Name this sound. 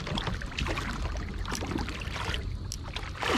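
water splashing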